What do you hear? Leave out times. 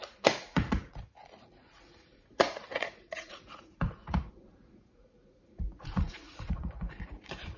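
Irregular taps, clicks and soft thumps of hand stamping: a clear acrylic stamp block dabbed on an ink pad and pressed down onto cardstock, with paper sliding and rustling and the plastic ink pad case handled.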